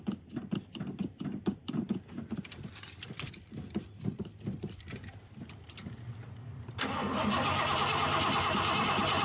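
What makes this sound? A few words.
truck engine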